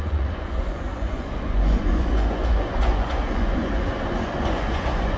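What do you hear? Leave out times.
TransPennine Express Class 185 diesel multiple unit running into the station, growing steadily louder as it approaches.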